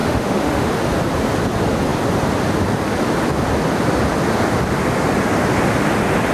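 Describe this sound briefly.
Ocean surf breaking and washing on the shore in a steady rush, with wind on the microphone.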